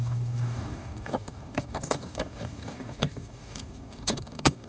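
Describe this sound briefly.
Light metallic clinks and taps as a steel mounting bracket and its small bolts are handled and started by hand over a plastic blend door actuator.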